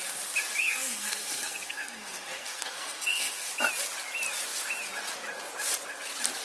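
Dry straw rustling and crackling as handfuls are pressed into a metal pot and trodden down. Behind it an animal gives short, high calls, about two a second, in two runs.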